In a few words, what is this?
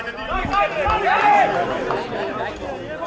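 voices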